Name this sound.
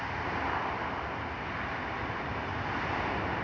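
jet airliner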